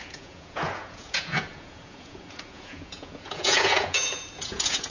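Scattered light knocks and clinks of kitchenware as a ceramic bowl of raw chicken is handled over the frying pan, with a short ringing clink near the end.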